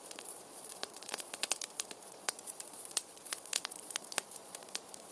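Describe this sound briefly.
Open wood campfire crackling, with frequent irregular sharp pops.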